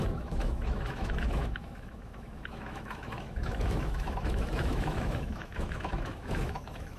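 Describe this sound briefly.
A 4x4's engine running steadily as it drives along a rough dirt track.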